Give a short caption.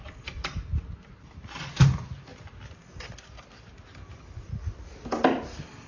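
Hard plastic casing parts and a perforated metal speaker grille of a radio cassette player clicking and knocking as they are handled and fitted together. Irregular sharp clicks, with a few louder knocks.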